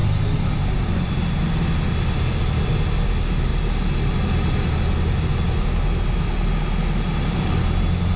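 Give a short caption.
Piper Warrior's four-cylinder Lycoming engine and propeller running steadily, heard from inside the cockpit as a loud, even drone.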